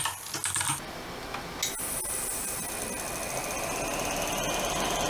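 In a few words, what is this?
keyboard; motor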